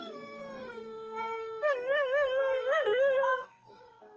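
Beagle-mix dog 'talking': a long, drawn-out howling whine. It starts as a steady tone, then turns louder with its pitch wavering up and down, and stops sharply about three-quarters of the way through. A fainter, softer whine follows.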